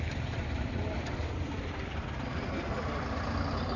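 Diesel truck engine idling with a steady low rumble.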